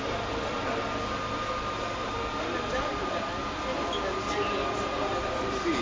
take the Cage train, partenza, il treno lascia la stazione, 31/maggio/2008 h14.30 ca